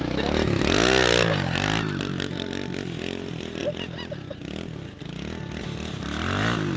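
Pit bike engine revving as it is held up on a wheelie. The throttle is opened hard about a second in, then blipped up and down in short rises and falls, about two a second, with another hard rev near the end.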